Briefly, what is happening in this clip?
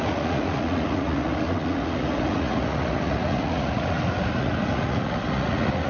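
Yanmar YH850 rice combine harvester at work cutting rice close by: a loud, steady engine and machinery drone.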